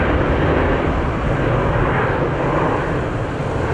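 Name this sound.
jet airliner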